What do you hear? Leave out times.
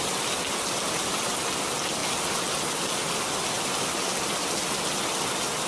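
Steady hiss of heavy rain, mixed with the rush of muddy floodwater pouring down an eroded slope.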